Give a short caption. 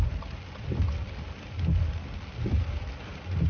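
Heavy rain drumming on a parked car.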